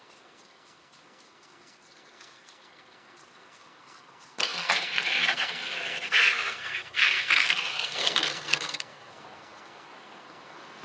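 Wood-fired brick oven: from about four and a half seconds in, a loud, rough stretch of scraping and crackling lasts about four seconds, in uneven strokes, as a peel works across the oven floor beside the burning wood.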